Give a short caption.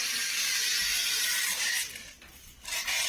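Zip line trolley pulleys rolling fast along the steel cable: a steady hiss with a faint whine that falls in pitch, slowly growing louder.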